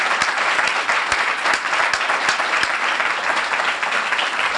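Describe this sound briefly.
Audience applause.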